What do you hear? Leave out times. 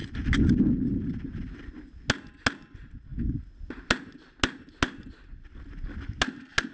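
Semi-automatic pistol fired dozens of times in quick pairs and strings through a practical-shooting stage, with low rumbling noise between the shots.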